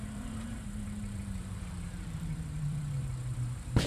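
Rally car engine idling at the start line, its steady note drifting a little lower over the first few seconds. A single sharp knock about four seconds in.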